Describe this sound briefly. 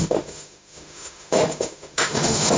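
Handling noises: irregular rustling and light knocks as a man gathers things off a table and moves about.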